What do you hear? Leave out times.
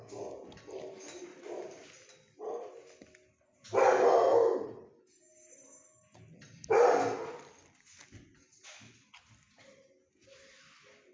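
Kennel dogs barking: a run of barking.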